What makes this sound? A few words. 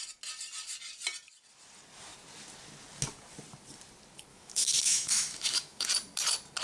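whisk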